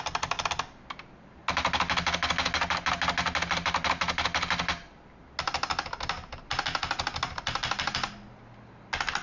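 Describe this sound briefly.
Typing on an IBM Model M64, a Model M terminal keyboard cut down to 60% with its original buckling-spring switches and keycaps.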